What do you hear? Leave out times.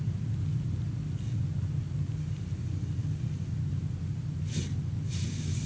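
A steady low machine rumble throughout.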